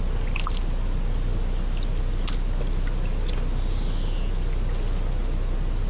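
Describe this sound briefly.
Steady low hum and hiss of an outdoor live-cam microphone.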